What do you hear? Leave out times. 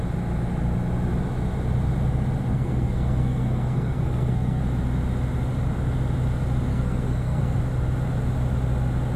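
Piper PA-28 light aircraft's piston engine and propeller droning steadily, heard inside the cabin in flight.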